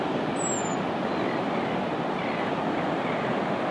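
Steady rushing noise of ocean surf and wind.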